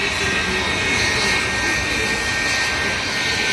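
Distant jet engines of Air Force One, a Boeing 747, running as the plane moves on the ground: a steady rush with a high whine that slowly drops in pitch during the second half.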